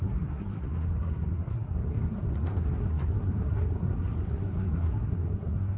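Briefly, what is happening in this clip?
Boeing 787-9 cabin noise during the landing rollout: a loud, steady rumble of the engines in reverse thrust and the wheels on the runway, with a few light rattles.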